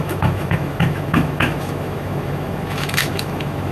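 Clear stamp on an acrylic block dabbed repeatedly onto an ink pad to ink it: about six quick taps, roughly three a second, then a couple of faint ticks near the end as it is pressed onto the paper.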